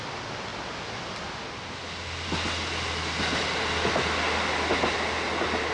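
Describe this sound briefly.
Diesel train running on the rails: a continuous rumble of wheels on track.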